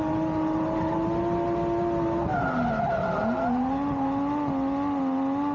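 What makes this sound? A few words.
car engine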